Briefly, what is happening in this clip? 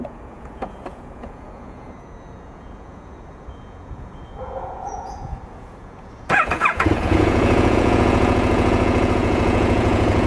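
KTM 1190 Adventure's V-twin engine started.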